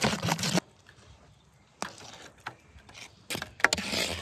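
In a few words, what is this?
masher and sieve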